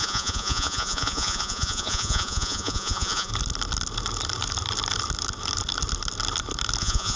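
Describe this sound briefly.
Heavy rain pelting a camera on the outside of a moving car, mixed with wind rush and tyre noise on the wet road: a dense, steady hiss full of drop hits over a low rumble.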